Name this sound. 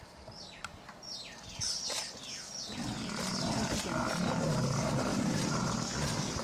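lion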